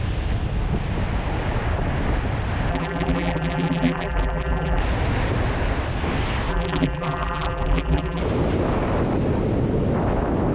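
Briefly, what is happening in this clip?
Strong wind buffeting the microphone over ocean surf breaking and washing against the rocks below.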